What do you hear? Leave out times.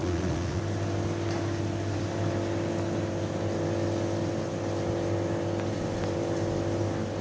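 Steady hum of reef aquarium pumps and powerheads: a low drone with a few higher steady tones over a faint hiss.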